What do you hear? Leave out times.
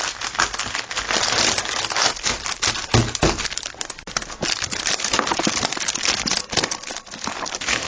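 Clear plastic sleeves crinkling as packaged magnetic bookmarks and bagged phone cases are handled, shuffled and stacked.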